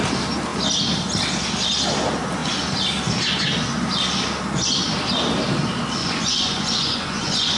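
Small birds chirping repeatedly, short high chirps about once or twice a second.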